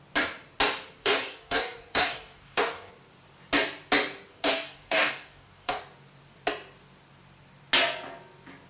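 Hammer knocking loose the steel dogs that clamp a ship's bulkhead hatch door to its coaming: about a dozen sharp, ringing metal blows, in quick runs at first and then more slowly spaced.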